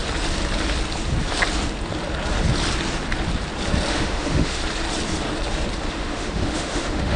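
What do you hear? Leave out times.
Wind buffeting an action camera's microphone while a gravel bike rolls along a leaf-covered dirt path, with a steady low rumble of the tyres on the ground and a few faint ticks.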